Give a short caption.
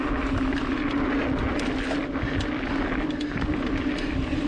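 Trek Fuel EX 5 full-suspension mountain bike rolling fast over hard-packed dirt singletrack: a steady rushing rolling noise with a constant low hum, and many small ticks and rattles from the bike over the rough ground.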